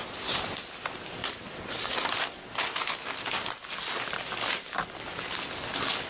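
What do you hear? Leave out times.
Sheets of paper being handled: irregular rustling and crinkling with several sharp crackles.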